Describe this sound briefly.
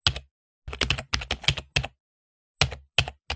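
Keyboard typing: quick runs of key clicks with short pauses between them, matching letters being typed one by one.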